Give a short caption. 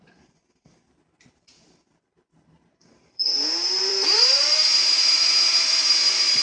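Cordless drill spinning a CD on a homemade polishing jig while a wet towel with polishing compound is pressed against the disc.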